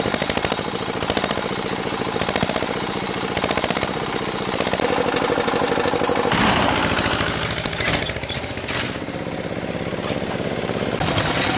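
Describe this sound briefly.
Single-cylinder diesel engine of a two-wheel walking tractor running with a fast, pounding exhaust beat.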